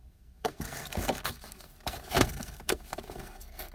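Carded action-figure packages being handled and pulled from a box: a series of short plastic-blister and cardboard clacks and rustles, the loudest about two and a half seconds in.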